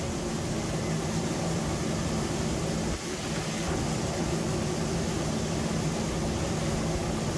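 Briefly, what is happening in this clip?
Combine harvester running steadily while harvesting corn: a loud, continuous machine drone with a low hum.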